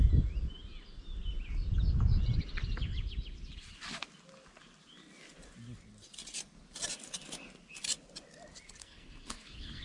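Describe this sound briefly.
Songbirds chirping and singing.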